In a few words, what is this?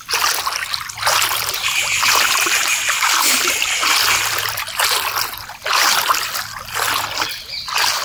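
water splashing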